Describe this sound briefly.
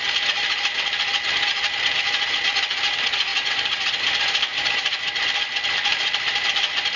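Antique Rockford metal lathe running under power feed, its cutting tool facing a steel plate spinning in the chuck. The noise is steady, with a constant whine through it.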